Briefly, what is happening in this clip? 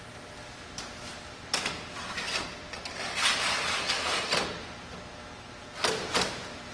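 Sharp clicks and knocks of hard parts being handled.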